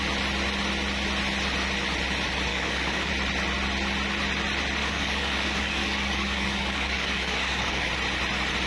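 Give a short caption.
Band sawmill running steadily with a constant loud machine noise as it saws a trembesi (rain tree) log.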